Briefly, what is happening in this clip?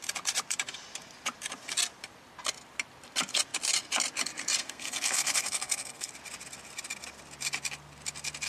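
Metal scraper blade scraping barnacles and marine growth off an outboard motor's metal bracket, in quick rasping strokes.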